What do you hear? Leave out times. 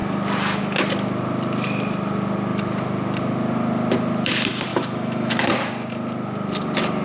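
Scattered clicks, knocks and clinks of metal parts being handled: a chop saw's blade flanges and blade being taken off and set out for fitting. Under them runs a steady mechanical hum.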